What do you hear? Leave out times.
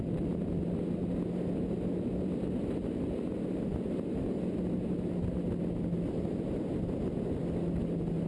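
A vehicle running at a steady cruising speed: a constant engine drone holding one pitch, over a loud low rumble of road noise.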